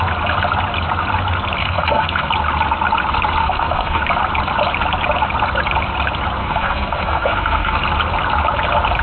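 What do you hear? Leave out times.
Steady trickling of running water, with a faint low hum underneath.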